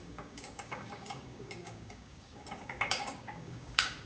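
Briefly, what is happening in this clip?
Irregular light clicks and knocks of metal, plastic and glass parts of a rotary evaporator being handled and adjusted.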